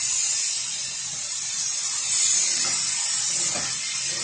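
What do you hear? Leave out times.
A stationary steam locomotive hissing steam.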